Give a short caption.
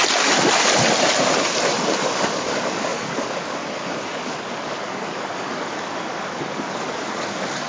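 Shallow river water running steadily over a stony bed, with a dog splashing as it wades.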